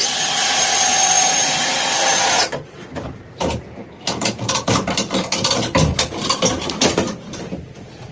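Lever chain hoist being ratcheted against the weight of a boat engine: a run of faint, sharp clicks, a few a second, from about four seconds in to about seven seconds in, with a faint steady hiss before it.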